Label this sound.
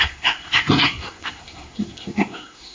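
dog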